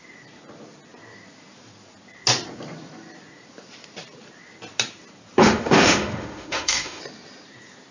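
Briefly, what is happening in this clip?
Metal parts clinking and knocking during hand assembly of a lathe apron gearbox: gears, shafts and small clips being handled and set into the housing. The knocks are scattered and irregular.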